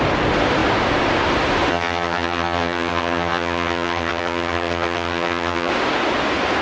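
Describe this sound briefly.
Whitewater rapids rushing in a steady, even wash of noise.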